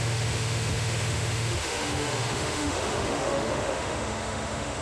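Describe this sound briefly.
Electric blower fans inflating the fabric air race pylon run with a steady rush.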